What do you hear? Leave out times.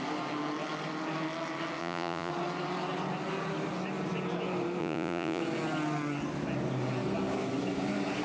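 A pack of Heritage F2 stock cars racing round an oval, several engines revving up and down as they lap past.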